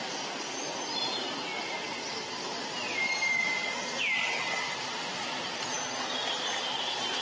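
A bird calling several times over a faint steady outdoor hiss: high calls that slide down in pitch and level off, the loudest about halfway through.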